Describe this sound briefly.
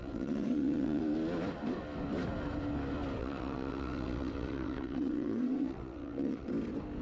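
Yamaha YZ250X 250 cc two-stroke single-cylinder dirt bike engine under way.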